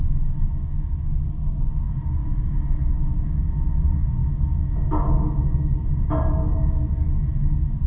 Vasaknos, Lithuania, metallic stage
some kind of summer concert state on a water. geophone on the construction
Utenos apskritis, Lietuva, 7 November 2020, 16:15